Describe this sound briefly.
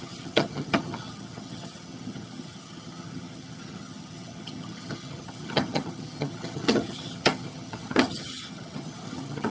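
Sewer inspection camera on its push cable being fed down a sewer line: irregular clicks and knocks as the cable and camera head move through the pipe.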